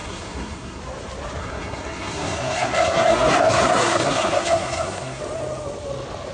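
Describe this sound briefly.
Electric RC speedboat running flat out, its motor whining over the hiss of the hull and spray on the water.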